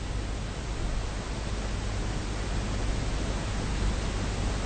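Steady hiss of the microphone's background noise, with a faint low hum underneath.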